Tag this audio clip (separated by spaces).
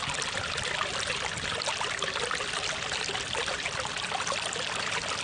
River Water Nature waterfront naturesounds